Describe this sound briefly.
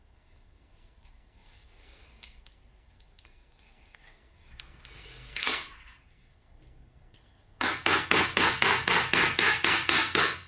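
Woodworking by hand: scattered scrapes.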